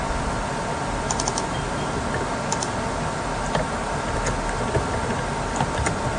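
Computer keyboard typing: scattered, faint keystrokes, some in quick little groups, over a steady low hum.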